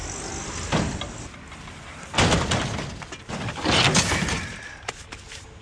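A tall, narrow water heater tank being loaded into a pickup truck bed. A knock comes about a second in, then two longer, loud metal clatters as the tank goes onto the bed, and a few light clicks near the end.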